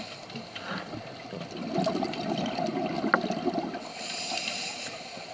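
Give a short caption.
Scuba diver breathing through a regulator underwater.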